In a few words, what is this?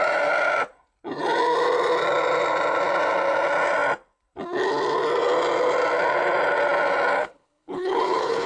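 pig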